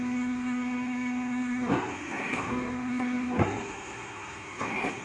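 Truck tyre changing machine's motor running with a steady hum, cutting off with a knock about two seconds in, then running again for about a second and stopping with another knock.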